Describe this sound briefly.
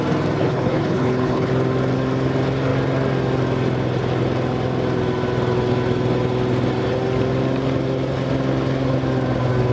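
Tractor diesel engine running steadily under heavy load while ploughing wet, muddy ground.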